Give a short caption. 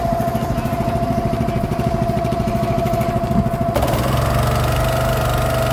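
Motorboat engine running steadily.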